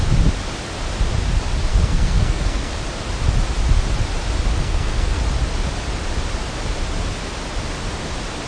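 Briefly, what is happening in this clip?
Steady rushing of a wide waterfall pouring over a low dam onto rocks.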